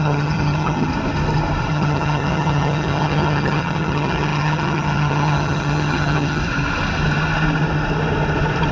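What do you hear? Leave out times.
Underwater on a scuba dive: a steady low engine drone carried through the water over a constant rush of bubbles and water noise.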